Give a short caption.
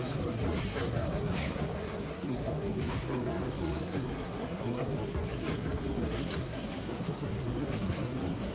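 Kawasaki PA-5 PATH subway train pulling into a station platform: a steady rumble of wheels on rail, loudest as it passes close.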